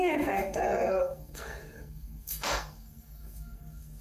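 A woman's wordless vocal exclamation lasting about a second, followed about two and a half seconds in by a single sharp smack.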